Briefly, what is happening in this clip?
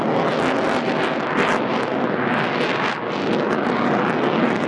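Boeing F/A-18F Super Hornet's twin General Electric F414 turbofans, loud jet noise as the fighter manoeuvres overhead, with a ragged crackle and a tone that sweeps slowly up and down as it moves across the sky.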